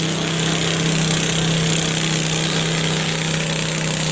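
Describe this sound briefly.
Small garden pulling tractor's engine running steadily under load as it drags a weight-transfer pulling sled.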